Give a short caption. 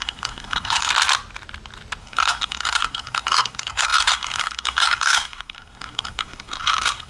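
3x3 Rubik's Cube being turned fast by hand: its plastic layers click and rattle in quick bursts, broken by brief pauses between sequences of turns.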